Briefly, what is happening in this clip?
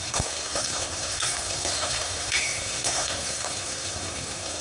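Shallots, dried red chillies and leaves sizzling in hot oil in a stainless-steel kadai, with a steady hiss. A steel spatula clinks and scrapes against the pan now and then.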